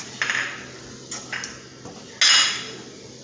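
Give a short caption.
A spatula stirring and scraping paneer pieces around a nonstick kadai in a few short strokes.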